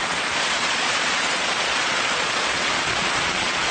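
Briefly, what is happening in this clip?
Steady rain shower, a pretty good rain.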